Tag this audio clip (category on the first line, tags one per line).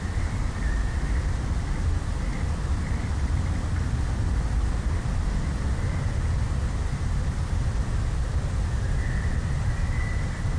Soundscapes > Nature
meadow
alice-holt-forest
raspberry-pi
phenological-recording
soundscape
natural-soundscape
field-recording
nature